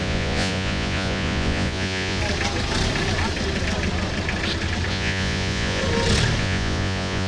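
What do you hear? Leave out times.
Overlapping men's voices over road traffic and a vehicle engine running nearby.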